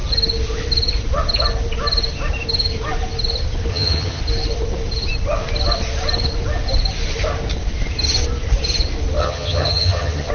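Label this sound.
cricket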